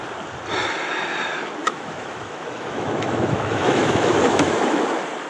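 Sea water sloshing and splashing around a kayak, with wind on the microphone. About half a second in there is a brief whirr followed by a sharp click, and the splashing swells louder for a couple of seconds past the middle.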